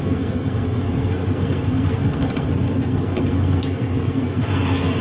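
A steady low hum throughout, with a few faint clicks and a brief scrape from a hex driver turning the motor mount screws on an RC buggy's electric motor.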